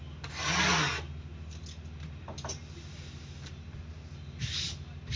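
Boxes of trading cards sliding out of a snug cardboard case, rubbing against the case and each other. There are two long swishes, a few light knocks, then two shorter swishes near the end.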